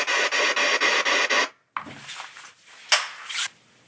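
Radio static chopped in an even rhythm of about six pulses a second, the sound of a ghost-hunting spirit box sweeping through stations, cutting off suddenly a little under two seconds in. After it come faint rustling and one sharp click near the end.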